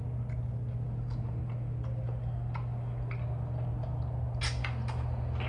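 Scattered soft clicks and smacks of two children chewing raw strawberries, irregularly spaced with a small cluster near the end, over a steady low electrical hum.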